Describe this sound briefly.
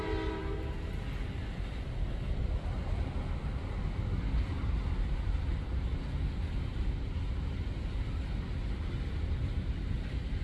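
CSX freight locomotive's multi-chime air horn sounding for a grade crossing.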